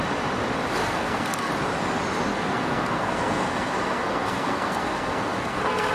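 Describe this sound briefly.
Steady loud noise of motor vehicle engines and road traffic.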